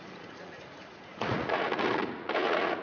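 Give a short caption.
Traditional Maltese aerial firework shells going off.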